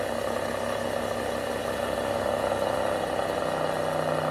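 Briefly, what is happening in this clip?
Homemade 3D-printed axial flux electric motor running at speed, its steel magnet rotor plate spinning with a steady hum and whine; balancing weights are fitted but the rotor is still slightly out of balance.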